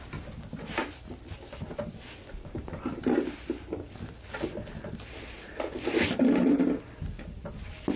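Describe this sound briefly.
Soft, scattered patting and scratching on carpet at the gap under a door, with a few louder knocks and rustles spread through.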